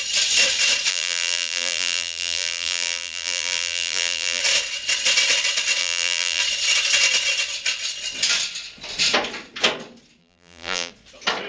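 Sped-up scraping and rubbing of a small boat hull being turned over by hand while it hangs from a chain hoist. The noise is continuous for about eight seconds, then breaks into separate short scrapes with brief pauses.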